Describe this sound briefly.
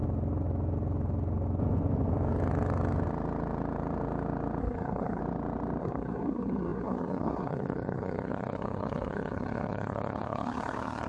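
Triumph Thunderbird's parallel-twin engine heard from the rider's seat at road speed.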